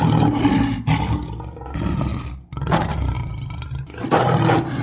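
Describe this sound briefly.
Male lions roaring.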